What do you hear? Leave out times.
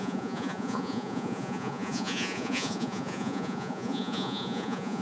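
Art-paper pages of a thread-bound zine being turned and brushed by hand.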